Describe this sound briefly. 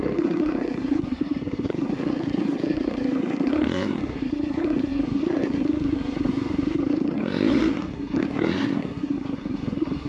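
Motorcycle engine running under way, revving up and dropping back several times.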